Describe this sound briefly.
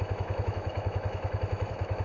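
Polaris side-by-side's engine idling: a steady low running sound with an even, rapid pulse.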